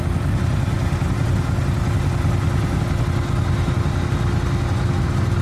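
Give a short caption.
ATV engine running at a steady speed in deep mud, a loud, even, low drone with one constant tone held throughout.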